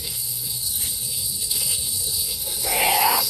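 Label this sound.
insects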